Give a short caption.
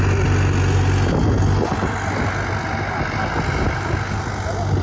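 Tractor diesel engine running steadily under load while dragging a harrow through dry soil, a low steady drone.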